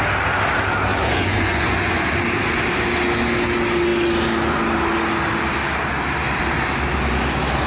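Steady hum of a distant engine, with a faint held drone during the first half.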